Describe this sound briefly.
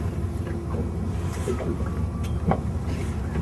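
Steady low hum of a fishing boat's engine, with scattered sharp clicks and knocks from tackle being handled on deck.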